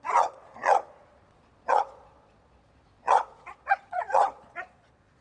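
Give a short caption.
Mixed-breed dog (mutt) barking repeatedly, in quick runs of two to four barks with short pauses between the runs.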